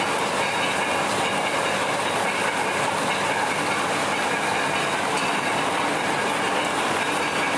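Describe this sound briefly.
A train running along the track: a steady, loud running noise of wheels on rails that goes on without a break.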